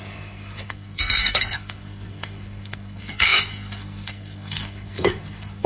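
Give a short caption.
Cutlery and china dishes clinking and knocking as food is served and eaten at a table, in scattered short clicks, some ringing briefly.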